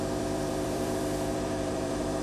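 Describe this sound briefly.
Sub spindle of a Doosan Lynx 220LMSA CNC turning center running at 3,000 RPM with a steady multi-tone whine.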